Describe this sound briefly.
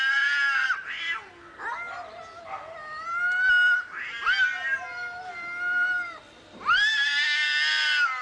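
Angry domestic cats yowling and caterwauling.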